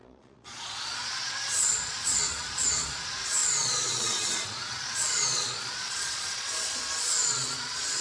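Handheld power tool working steel: a high motor whine starts about half a second in and dips in pitch again and again as it bites, over a steady hiss.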